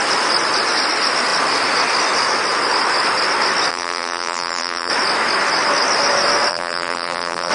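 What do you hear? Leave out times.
Insects chirping in a steady, high-pitched pulsing trill over a soft, even background rush.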